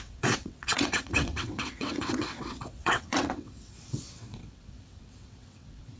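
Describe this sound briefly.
Small plastic toy pieces being handled and scraped against a plastic toy bathroom set close to the microphone.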